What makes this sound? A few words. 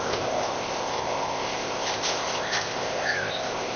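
bird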